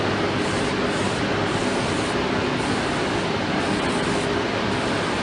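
Steady background hiss with a low hum, even in loudness throughout, like shop ventilation running.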